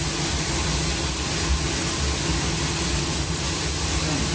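Kitchen range hood extractor fan running with a steady hum and rush of air over pork frying in a wok.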